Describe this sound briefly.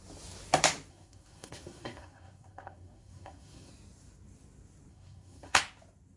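Hand and small-tool work on a scooter's plastic handlebar cover and switch housing: light taps and scrapes.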